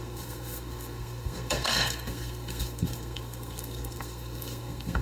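A metal spoon put down with a single sharp clink and a brief ring, about two seconds in. A few faint taps follow as the salmon fillet is handled on a ceramic plate.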